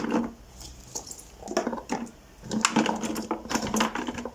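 Thin green peppers being pushed by hand into a clear plastic jar: irregular rustling, crinkling and light clicks of the peppers and the plastic, in a few clusters, the busiest from about three seconds in.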